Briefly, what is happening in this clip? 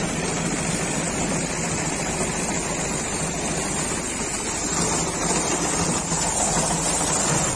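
Tractor diesel engine running steadily under load as its tractor-mounted reaper cuts standing wheat, the engine mixed with the clatter of the cutter bar.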